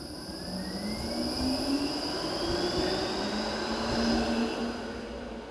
Sound effects > Vehicles
A tram leaving in Tampere, Finland. Recorded with OnePlus Nord 4.